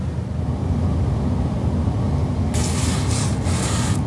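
Handling noise from a phone being moved and repositioned: a low rumble, then about a second and a half of scraping rubs against the microphone near the end.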